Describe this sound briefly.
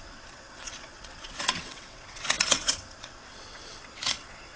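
Metal ladle clinking and scraping against a large steel pot of seafood noodle soup.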